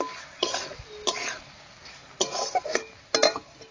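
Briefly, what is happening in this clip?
Spatula scraping and knocking against a metal kadai as thick masala paste is stirred and fried, about a dozen quick strokes, some with a short metallic ring.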